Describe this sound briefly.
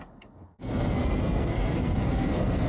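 Motorcycle engine running at a steady speed while riding, with wind and road noise.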